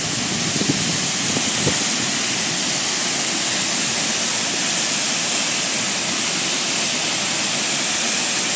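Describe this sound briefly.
The steady rush of a large, wide waterfall: the Indravati River dropping about 90 metres at Chitrakoot Falls. Wind gusts on the microphone several times over it.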